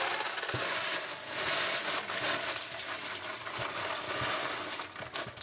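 Granular dishwasher salt pouring from a box into the dishwasher's water-filled salt reservoir. A steady rushing hiss of grains with many fine rattling ticks.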